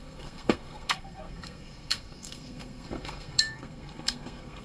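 Scattered clinks and taps of a metal spoon against small ceramic bowls and a metal serving tray, one about three and a half seconds in ringing briefly.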